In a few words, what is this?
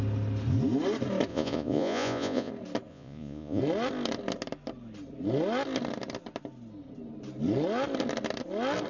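car exhaust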